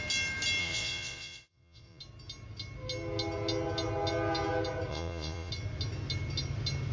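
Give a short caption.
Diesel locomotive horns sounding several long chord blasts.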